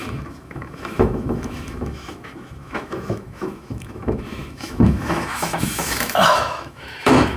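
Wooden Murphy bed frame being lifted and set onto its metal mounting hardware: a run of wood knocks and scrapes, with one loud thunk late on as it drops into place.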